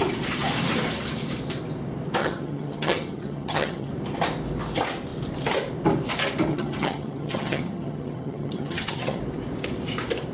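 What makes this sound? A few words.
pouring water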